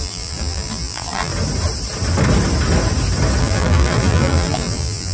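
Blue masking tape being pulled off the roll and pressed along the edge of a glass pane in a wooden window frame, making several short tearing sounds. Crickets chirp steadily and faintly underneath.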